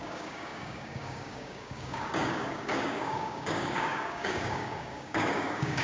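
Table tennis rally: a celluloid ping-pong ball striking bats and the tabletop. It starts about two seconds in as a run of about seven sharp, pinging knocks, roughly one every two-thirds of a second.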